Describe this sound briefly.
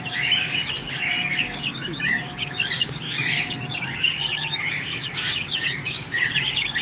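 A flock of chicken chicks about two weeks old, peeping continuously and overlapping as they feed.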